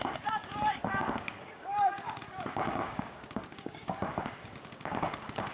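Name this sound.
paintball marker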